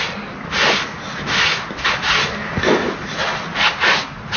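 Sponge wiping linseed oil onto a hand-carved elm wood bowl: short soft rubbing swishes, about two a second, unevenly spaced.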